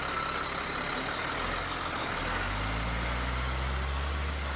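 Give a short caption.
Oshkosh MK23 MTVR 6x6 truck's 12-litre Caterpillar diesel running at low revs.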